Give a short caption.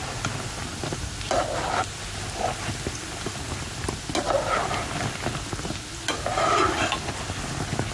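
Dough balls sizzling steadily in hot vegetable oil, with a metal skimmer clicking against the frying pan as they are turned.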